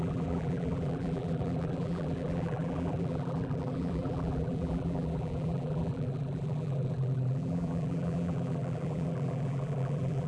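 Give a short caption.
Pitts Special biplane's piston engine and propeller running steadily at high power, heard from the open cockpit with wind noise.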